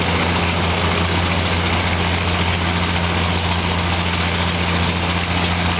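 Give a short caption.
Diesel railcar engine running steadily while the train stands at a halt.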